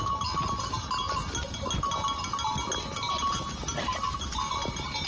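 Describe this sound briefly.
A herd of goats on the move, bleating, with the rustle and crunch of many hooves on dry fallen leaves.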